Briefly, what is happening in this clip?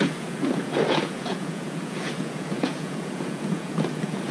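A valve spring kit's parts box being opened and handled: scattered clicks, taps and rustles of packaging.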